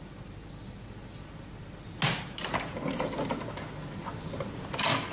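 Sharp mechanical clicks with small rattles between them: one sharp click about one and a half seconds in, a few lighter clicks after it, and a louder click near the end.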